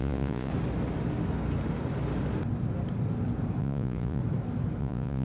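Car ferry's engines running with a steady low rumble, mixed with wind and water hiss while the ship is under way leaving the pier; the hiss in the upper range cuts off abruptly about two seconds in.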